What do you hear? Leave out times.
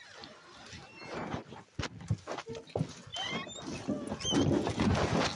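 An animal giving several short, high squeals amid rustling and handling noise.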